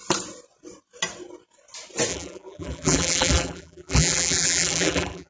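Kitchen cookware and utensils being handled: two sharp clicks, then several longer rushing, scraping noises lasting up to about a second each. A short low tone comes at the very end.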